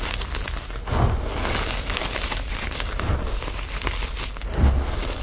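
Hands crushing and squeezing crumbled reformed gym chalk into powder: dry crunching and crumbling with fine crackles, and three soft dull thuds as the hands press down into the chalk.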